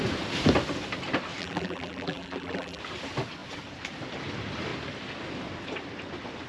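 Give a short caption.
Alberg 30 sloop under sail in a rough sea: water rushing along the hull, with scattered knocks and creaks from the boat.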